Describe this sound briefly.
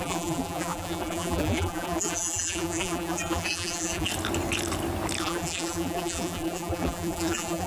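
Close-up chewing and slurping of a mouthful of Maggi instant noodles: wet, irregular mouth clicks and smacks.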